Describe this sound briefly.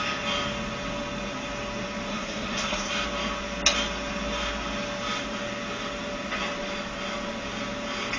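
Steady hum and hiss with a few faint short clicks.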